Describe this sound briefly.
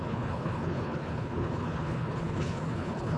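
Electric desk circulator fan running with a steady whir and a faint steady hum.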